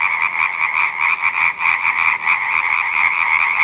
Meline, frogs
april peak frogs
Primorsko-Goranska županija, Hrvatska